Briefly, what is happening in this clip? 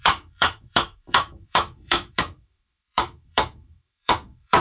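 Mallet knocking a wooden rail down onto a post to seat a mortise-and-tenon joint.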